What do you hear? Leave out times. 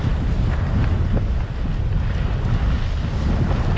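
Wind buffeting the microphone of a camera carried by a skier moving downhill, a loud steady rumble, with a hiss of skis sliding on snow underneath.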